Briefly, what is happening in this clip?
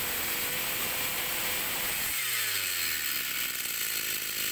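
Kioritz 260 brush cutter's two-stroke engine pull-started.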